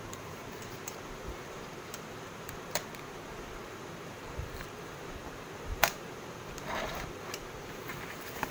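Hands handling a cardboard box: scattered light taps and clicks on the cardboard, one sharper click about five and a half seconds in and a brief scrape just after, over a steady low hiss.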